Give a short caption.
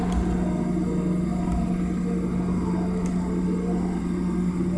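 Steady low electrical hum under faint background hiss, with a couple of faint clicks.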